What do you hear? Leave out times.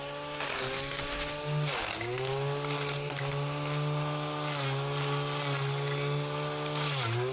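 Petrol brush cutter engine running fast and steady as it cuts grass.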